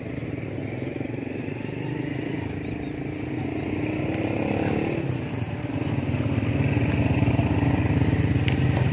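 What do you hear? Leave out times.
A small engine running steadily.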